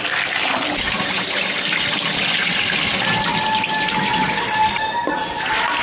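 Tap water running into a stainless-steel bowl of chopped pointed gourd (potol) in a steel sink, with a hand swishing and rubbing the pieces as they are washed.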